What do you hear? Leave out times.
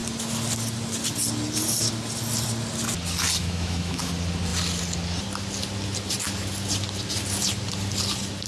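Masking tape being pulled off its roll and pressed around a knife handle: scattered crinkles and sharp little clicks of tape and plastic. Under them runs a steady low hum that shifts in pitch a couple of times.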